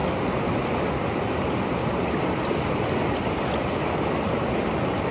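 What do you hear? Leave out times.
Shallow, fast mountain stream rushing over rocks and stones: a steady rush of running water.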